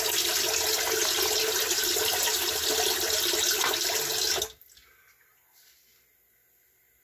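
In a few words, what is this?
tap; straight razor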